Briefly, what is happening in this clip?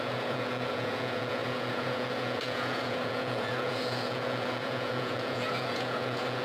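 A steady electric hum, with a few sharp clinks of a metal ladle against a stainless steel stockpot as simmered vegetables are stirred and lifted.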